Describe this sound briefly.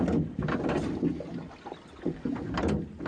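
Gill net being hauled by hand into a metal boat: irregular knocks, thuds and rattles against the hull as the net and catch come aboard.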